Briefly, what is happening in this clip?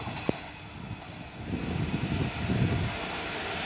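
Loaded coal freight train hauled by an Indian Railways WAG-7 electric locomotive, passing close by.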